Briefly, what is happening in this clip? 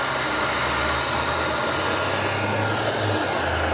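Electric heat gun running steadily, its fan blowing with a steady whine, as it shrinks marine heat-shrink tubing over crimped wire connections.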